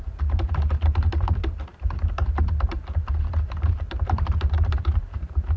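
Fast typing on a computer keyboard: a rapid run of key clicks with a short break about two seconds in.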